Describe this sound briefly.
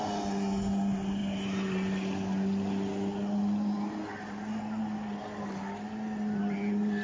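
Jet ski engine revving up as it pulls away.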